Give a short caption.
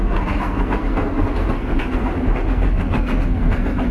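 Steady rumble of a CRRC Tangshan passenger coach running along the track, with frequent small clicks and rattles, heard inside the coach's toilet compartment.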